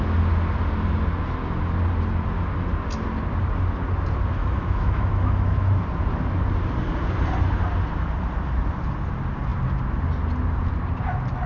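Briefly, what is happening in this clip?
City street ambience.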